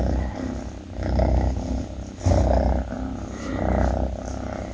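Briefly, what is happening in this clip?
Domestic cat purring softly and continuously.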